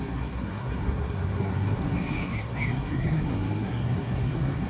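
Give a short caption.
Street traffic with small motorcycle engines and pickup trucks running past, a steady low rumble.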